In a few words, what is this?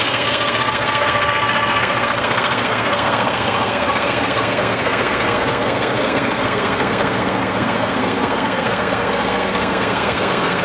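diesel locomotive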